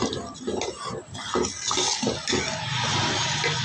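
A metal ladle stirring thick, cooked-down kheer in a steel pot, with repeated short strokes scraping the pot's sides and bottom. A low steady hum runs under the strokes in the second half.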